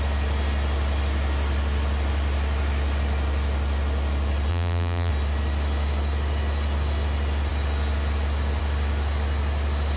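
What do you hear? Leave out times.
Large band sawmill running steadily as it saws a big trembesi (rain tree) log: a loud, even low hum from the mill's drive, with a hiss of noise above it, unchanging throughout.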